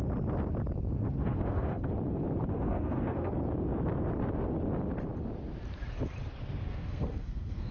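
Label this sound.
wind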